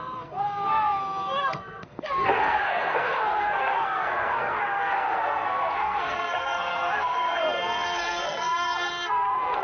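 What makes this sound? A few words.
crowd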